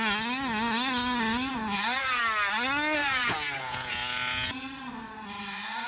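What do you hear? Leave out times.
Gas two-stroke engine of a 1/5-scale HPI Baja buggy revving up and down as the throttle is worked while it drives and jumps.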